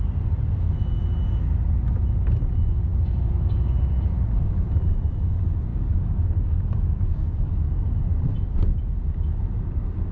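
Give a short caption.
Steady low rumble of a car's engine and tyres on the road, heard from inside the cabin.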